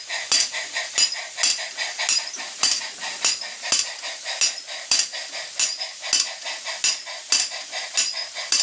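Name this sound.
model hammer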